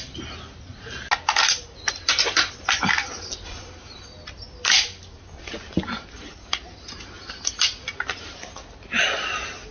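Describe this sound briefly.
Rifle shots.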